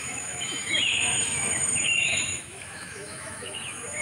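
Birds calling twice, about one and two seconds in, over a steady high-pitched insect drone.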